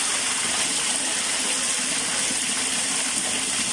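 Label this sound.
water tap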